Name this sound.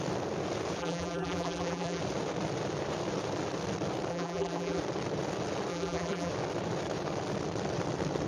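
car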